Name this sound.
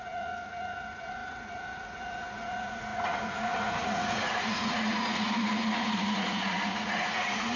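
level crossing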